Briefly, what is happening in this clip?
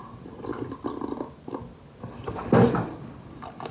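A person gulping water from a leather shoe.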